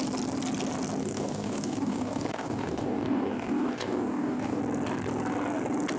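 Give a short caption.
Cruiser motorcycles running at highway speed: a steady engine drone under heavy wind rush on the microphone.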